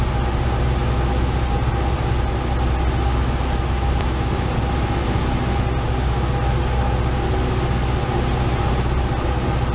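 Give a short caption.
Single-engine light plane's piston engine and propeller droning steadily, heard inside the cockpit during the landing approach: a loud, even low hum with a steady pitch.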